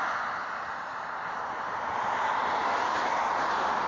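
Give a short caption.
Road traffic: several cars pass one after another on a country road, their tyre noise swelling and fading in turn.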